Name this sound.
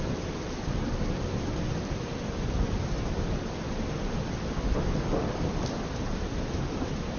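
air raid siren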